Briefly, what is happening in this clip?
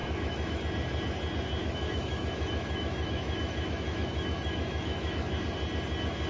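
WDP4B diesel-electric locomotive's EMD 16-cylinder two-stroke engine running steadily while the locomotive stands still, a loud low pulsing under a steady high whine.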